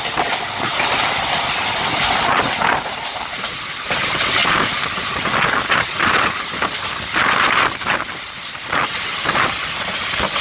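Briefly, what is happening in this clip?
Passenger train coach running along the track, heard from an open window: steady rolling noise from the wheels on the rails, broken by irregular loud clacks, with wind rushing past.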